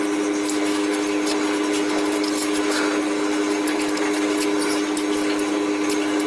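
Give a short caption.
A new clutch master cylinder being bench-primed by hand, its pushrod pumped to force brake fluid through: light clicks and ticks.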